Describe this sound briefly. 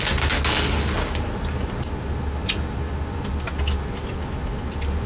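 Plastic bags and food packaging crinkling, with light clicks and taps as vegetables and containers are handled, over a steady low hum.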